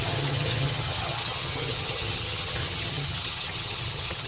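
Kidney-bean galouti kebab patties shallow-frying in a little oil on a nonstick pan: a steady soft sizzle, with a low hum underneath.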